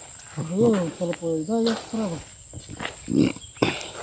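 A person's voice, faint, in short spoken phrases.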